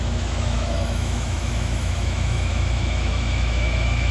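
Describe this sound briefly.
Série 7000 electric multiple unit pulling out of a station with a steady low rumble.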